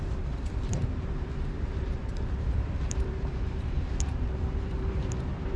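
Steady low engine rumble with a constant hum, and a few light ticks about a second apart.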